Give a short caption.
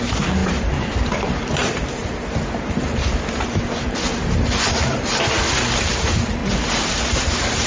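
Cardboard shipping box being torn open by hand, with sharp snaps of tape and card as the flaps are pulled back.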